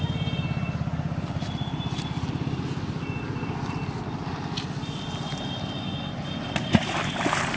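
A handful of bait thrown into a pond hits the water with a sharp slap and splash about six and a half seconds in. Under it runs the steady low rumble of a motor, slowly fading.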